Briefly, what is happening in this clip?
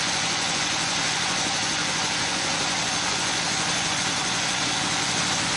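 Sawmill bandsaw running steadily, its blade cutting lengthwise through a trembesi (rain tree) log.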